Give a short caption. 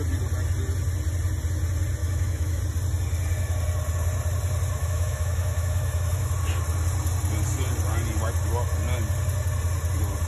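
Chevrolet Camaro engine idling steadily, a loud even low drone.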